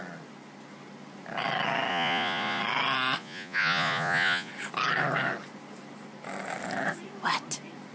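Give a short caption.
English bulldog puppy vocalizing insistently at its owner: a string of pitched, drawn-out calls.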